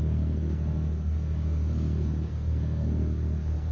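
Sportfishing boat's engine running steadily underway: a low, even drone, with a hiss of water rushing past the hull.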